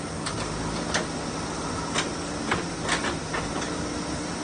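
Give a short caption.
JCB backhoe loader's diesel engine running steadily while the backhoe works. Scattered sharp knocks come from the bucket working among the rocks.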